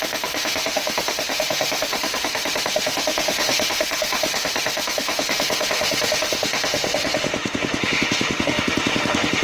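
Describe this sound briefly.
Engine-driven circular sawmill running, its big blade ripping a coconut log lengthwise over the engine's rapid, steady firing.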